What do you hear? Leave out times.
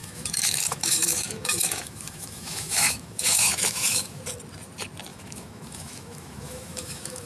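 Small metal hand shovel scraping and scooping gritty soil, with a quick run of scrapes and clinks against small stones.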